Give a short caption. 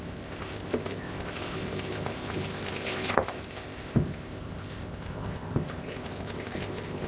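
Distant aerial firework shells bursting.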